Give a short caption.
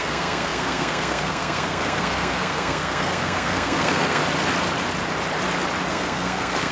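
The flooded DuPage River rushing steadily past: a continuous, even wash of fast-moving floodwater.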